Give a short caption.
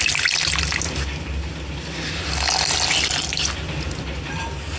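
Hands squeezing and kneading slime, making sticky wet popping, crackling and squelching. First comes a dense run of sharp pops from bubbly, air-filled slime.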